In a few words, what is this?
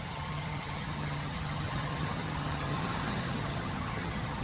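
diesel train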